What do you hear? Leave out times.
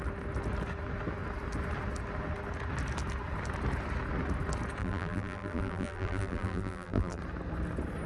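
A motor vehicle heard from on board under heavy road and wind rush.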